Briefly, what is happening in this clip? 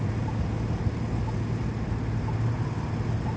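Road traffic at an intersection: cars idling and driving past, engines and tyres.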